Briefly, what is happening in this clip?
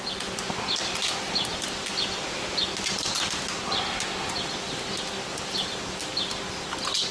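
A kitten's claws hooking into and pulling free of curtain fabric as it clambers on it.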